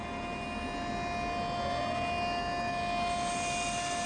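Eurostar e320 (Siemens Velaro) high-speed train's electric traction equipment whining, several steady tones with one tone gliding upward about two seconds in, growing steadily louder. A high hiss joins about three seconds in.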